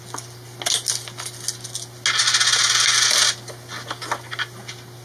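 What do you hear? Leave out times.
Plastic blister pack of a CR2032 coin cell being pried and twisted open by hand: irregular crackles and sharp clicks of the plastic.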